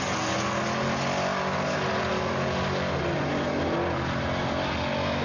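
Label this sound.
car engine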